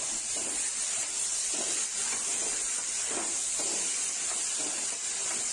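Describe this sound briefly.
Drumstick and potato curry sizzling as it fries in a kadhai, with a metal spatula scraping and knocking against the pan as it is stirred again and again.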